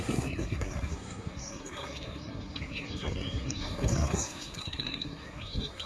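Wind buffeting the microphone with a low rumble, while small birds chirp and trill. Near the end a much louder rush of noise swells up.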